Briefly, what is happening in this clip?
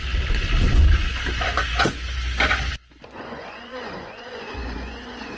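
Knocks and rattles as the blender jar's lid goes on.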